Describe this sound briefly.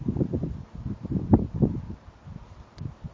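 Wind buffeting the camera's microphone in irregular low rumbling gusts.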